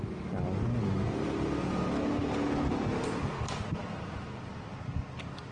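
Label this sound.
handling noise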